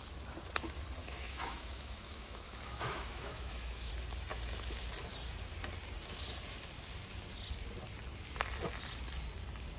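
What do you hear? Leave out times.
Lamb heads on metal skewers sizzling over a charcoal grill.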